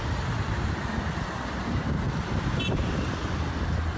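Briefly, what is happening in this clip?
Steady broad jet noise of a Boeing 777-200ER's two engines climbing out overhead, blended with street traffic.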